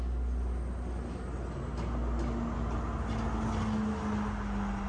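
Diesel passenger train pulling into a station: a loud low engine rumble with a steady droning tone that dips slightly in pitch about four seconds in as the carriages pass close by.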